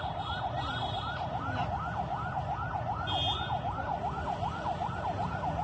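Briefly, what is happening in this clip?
Siren sounding continuously in a fast up-and-down yelp, loud over a low background rumble.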